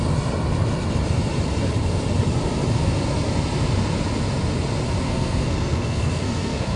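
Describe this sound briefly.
Steady, even mechanical roar from hot air balloon launch equipment, running without a break.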